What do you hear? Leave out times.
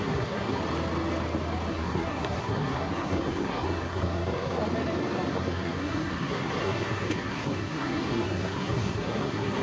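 Busy outdoor ambience: background voices over the steady hum of vehicle engines running.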